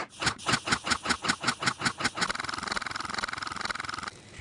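A mechanical sound: sharp clicks that speed up and run together into a steady buzzing rattle, which cuts off suddenly a little before the end.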